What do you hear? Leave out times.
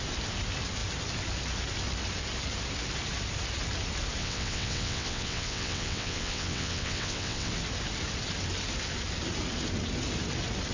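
Steady rain falling.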